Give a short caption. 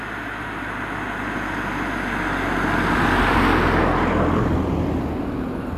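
A vehicle passing close by.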